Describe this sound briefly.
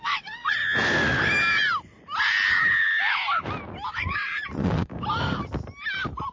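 Two young women screaming and laughing on a reverse-bungee slingshot ride while it flings them through the air: long, high, wavering screams broken by short gasps and laughs.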